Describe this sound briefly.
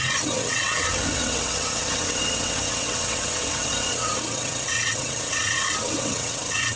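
Single-cylinder diesel engine of an Ape auto-rickshaw idling steadily.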